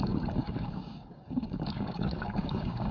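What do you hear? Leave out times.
Muffled underwater bubbling and gurgling from a scuba diver's exhaled bubbles.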